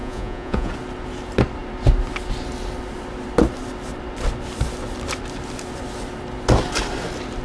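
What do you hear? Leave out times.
Hands handling a bagged baseball jersey and a cardboard box on a table: light rustling with a few sharp knocks.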